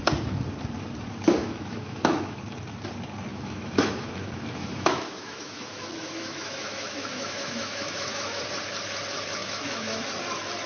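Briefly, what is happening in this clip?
Several electric table and stand fans running, giving a steady rush of moving air over a faint motor hum.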